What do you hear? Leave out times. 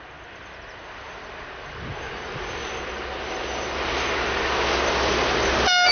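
Two SNCF BB 22200 electric locomotives, each hauling Corail coaches, pass one after the other, their wheels rolling on the rails.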